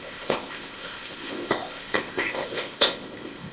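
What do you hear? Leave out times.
Metal spatula scraping and knocking irregularly against a steel wok while stir-frying chopped garlic and bird's-eye chilies in hot oil, over a steady sizzle.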